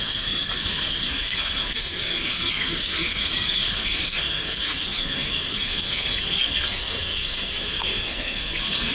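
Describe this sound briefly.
Insects buzzing steadily.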